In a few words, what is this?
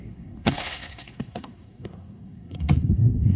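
air rifle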